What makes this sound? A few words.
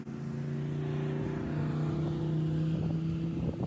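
car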